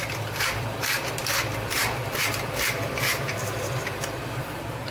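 Hand-held wooden pepper mill being twisted to grind pepper: a rasping grind in short strokes about twice a second, over a steady low hum.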